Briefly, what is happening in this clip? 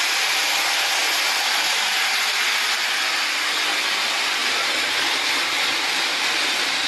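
A power tool running with a loud, steady rushing noise.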